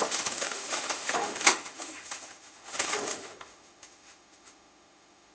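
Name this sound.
parrotlet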